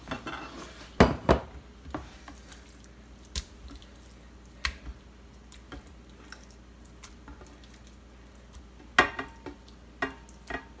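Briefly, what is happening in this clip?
Raw chicken breast cubes being moved by hand from a glass baking dish into a glass mixing bowl, with scattered knocks and clinks of the glassware.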